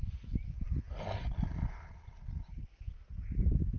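Dogs growling low and irregularly, with a rougher, harsher noise about a second in.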